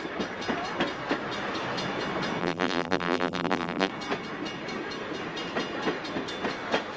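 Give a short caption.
Union Pacific passenger cars rolling past close by, their steel wheels clicking and knocking over the rail joints over a steady rolling rumble.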